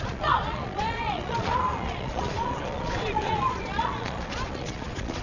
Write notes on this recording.
Ridgewood students return home and walk through snow and little puddles of water at Rosemary Park.